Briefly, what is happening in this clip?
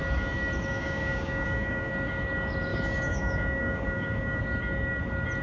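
Distant electric multiple-unit train approaching along the line.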